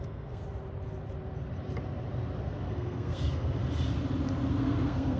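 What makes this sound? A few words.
engine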